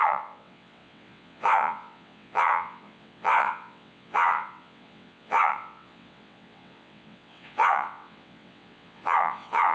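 Small dog barking repeatedly up at its owner, about eleven sharp barks at irregular intervals, some in quick pairs, with a pause of about two seconds midway. These are demand barks for a toy.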